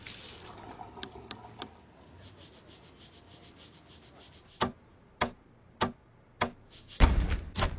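A tap runs briefly into a sink, then a toothbrush scrubs teeth in quick back-and-forth strokes. These give way to a series of evenly spaced thuds, a little over half a second apart, which grow heavier near the end.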